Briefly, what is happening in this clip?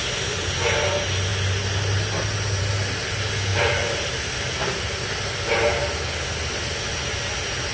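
Robert Dollar Co. No. 3 steam locomotive standing with steam hissing steadily from under it.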